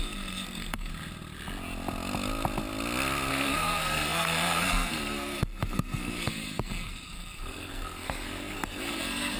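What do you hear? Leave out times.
Motocross bike engine revving hard and easing off again and again.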